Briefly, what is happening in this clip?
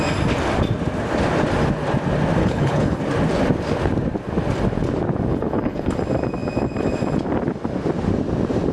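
A 71-623.02 low-floor tram running along the rails with a steady rumbling ride noise.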